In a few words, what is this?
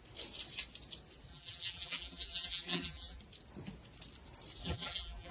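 cat toy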